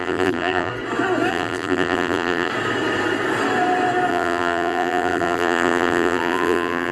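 Film soundtrack: the steady rushing roar of a waterfall, with people shouting and crying out over it. Several short cries rise and fall early on, one cry is held long near the middle, and another comes near the end.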